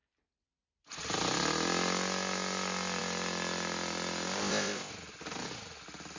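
Saito 100 single-cylinder four-stroke glow (nitro) model aircraft engine starting abruptly about half a second in and running fast and steady, its valve timing freshly reset. About four and a half seconds in its pitch rises and falls briefly, then it drops to a lower, rougher running speed.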